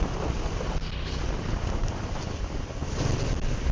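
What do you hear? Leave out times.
Kart engine running as the kart laps, heard from onboard with wind buffeting the microphone.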